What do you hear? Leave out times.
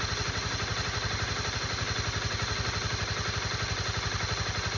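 Honda CB250R's single-cylinder engine idling steadily while the bike waits at a stop.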